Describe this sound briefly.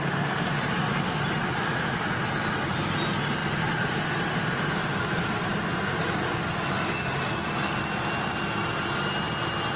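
Heavy diesel engines of classic Caterpillar earthmoving machines running steadily as they work and drive past.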